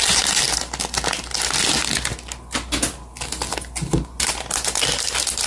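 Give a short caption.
Foil trading-card pack being crinkled and torn open by hand, crackling in bursts.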